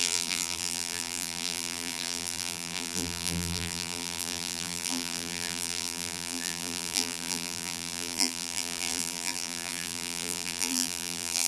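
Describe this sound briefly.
Chopped vegetables sizzling as they stir-fry in an iron kadai, with a metal spatula scraping and knocking against the pan in repeated strokes.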